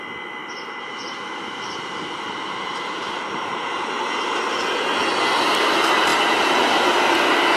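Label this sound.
tram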